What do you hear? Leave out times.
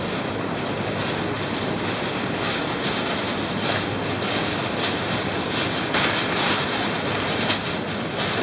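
Portable gas grill cooking kebab burger under foil: a steady hiss with irregular crackles.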